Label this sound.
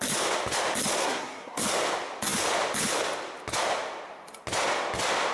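shotgun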